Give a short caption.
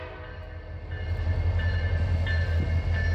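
A CSX diesel locomotive's multi-note air horn blows the grade-crossing signal.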